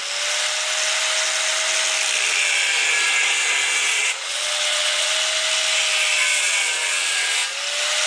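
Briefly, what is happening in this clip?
Angle grinder with a cutting disc cutting through steel plate, its motor whine sagging and recovering as the disc bites, in a run of cuts with brief breaks.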